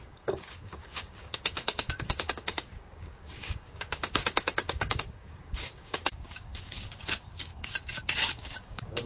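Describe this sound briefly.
Steel bricklaying trowel scraping and tapping against bricks and wet mortar in quick runs of sharp ticks, with an occasional single knock.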